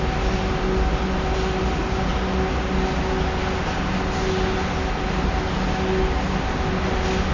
ITÜ Architechture bldg survey, Computer Lab
sonic survey of 18 spaces in the Istanbul Technical University Architecture Faculty
March 2010